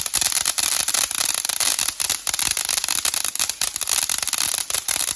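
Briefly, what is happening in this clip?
A ground fountain firework sprays sparks with a steady hiss and a dense, continuous run of quick crackling pops.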